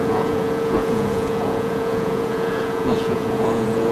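A loud, steady hum with one constant tone held throughout, over an even background noise.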